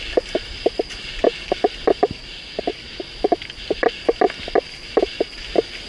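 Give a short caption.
Mountain bike rattling and clattering over a bumpy dirt forest trail: quick irregular knocks.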